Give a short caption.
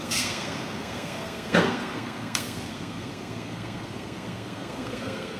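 Pneumatic wire mesh welding machine running.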